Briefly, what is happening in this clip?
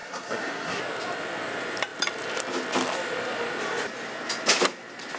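Kitchen clatter at a street-food stall: repeated knocks and clinks of utensils, pots and dishes, irregularly spaced, over a steady background hum.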